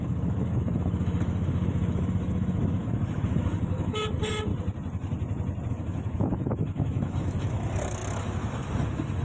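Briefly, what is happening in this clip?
Road traffic with a motor vehicle engine running under steady road noise.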